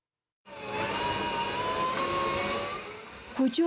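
After a brief gap of silence, an electric food-processing machine runs with a steady motor whine that rises slightly in pitch, fading near the end as a woman starts speaking.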